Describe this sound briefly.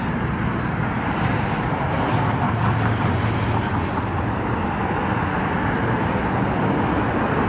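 Road traffic on a wide multi-lane city road: a steady rush of cars passing.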